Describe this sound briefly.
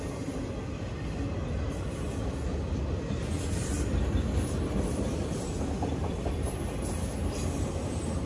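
Autorack freight cars rolling past at a grade crossing: a steady, loud rumble of wheels on the rails, with brief high-pitched wheel squeals several times.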